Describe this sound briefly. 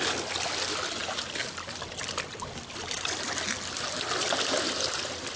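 River water lapping and trickling among rocks at the water's edge, a steady wash with a few faint clicks.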